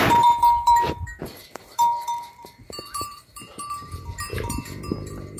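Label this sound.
bell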